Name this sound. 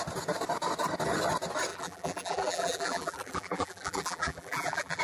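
wood handling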